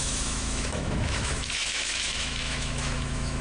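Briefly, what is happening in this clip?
Demolition work with a machine running steadily.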